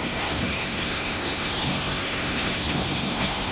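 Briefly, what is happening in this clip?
Steady rushing hiss of running factory machinery.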